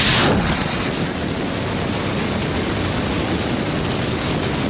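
A missile fired from a helicopter: a sudden rushing blast at the start, then steady heavy rushing noise.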